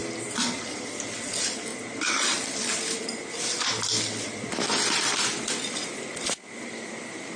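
Steel spoon scraping and clinking against a stainless steel bowl as cooked rice is mixed through from the bottom, in irregular scrapes and taps. It stops abruptly about a second before the end.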